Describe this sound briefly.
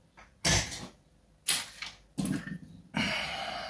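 Handling noises from a small metal cam lock and its picks on a desk.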